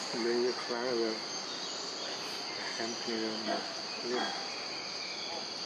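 Steady high buzzing of forest insects, with two short, wavering, voice-like calls, about half a second in and about three seconds in.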